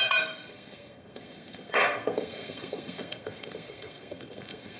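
Metal clinking on a glass mixing bowl with a brief ringing tone, a second sharp knock about two seconds in, then a wire whisk stirring batter quietly in the glass bowl.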